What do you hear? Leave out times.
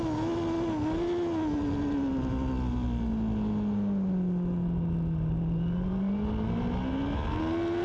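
Racing superbike engine at full race pace, heard from a camera on the bike's fairing: the engine note climbs and falls again and again.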